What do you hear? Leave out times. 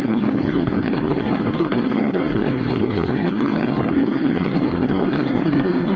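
Steady rushing wind and road noise on the microphone of a camera riding with a road bicycle at speed, with scattered small ticks.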